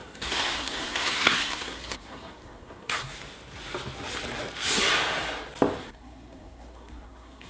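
Cardboard shipping box being opened by hand: flaps pulled open and packing material rustled and lifted out, in three bursts of scraping and crinkling, followed by a sharp knock about five and a half seconds in.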